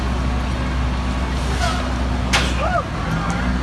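Steady low rumble of a fire engine's diesel running at the scene. A single short, sharp burst of noise cuts in about two and a half seconds in.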